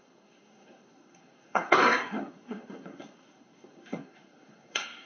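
White ceramic plates and a bowl clattering as they are set down on a kitchen counter: a loud clatter about two seconds in, then a few lighter knocks.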